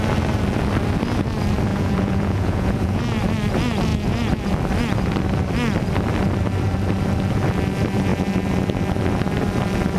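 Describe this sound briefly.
DJI Phantom 2 quadcopter's electric motors and propellers buzzing steadily in flight, heard from the camera carried on the drone.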